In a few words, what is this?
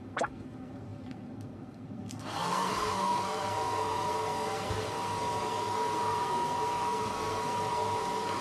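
hair dryer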